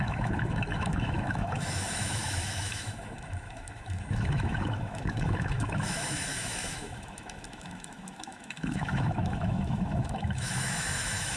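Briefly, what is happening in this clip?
Scuba regulator breathing close to the camera.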